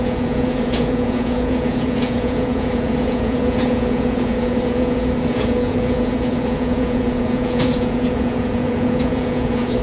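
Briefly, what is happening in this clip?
Steady machine hum with a constant droning tone, overlaid by scattered light clicks and a few sharper knocks from hand tools working on a high-voltage cable end.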